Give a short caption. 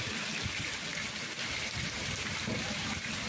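Heavy rain pouring onto a paved street and tiled roofs: a steady hiss with irregular low rumbles underneath.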